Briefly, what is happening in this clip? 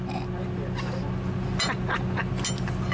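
An engine idling steadily.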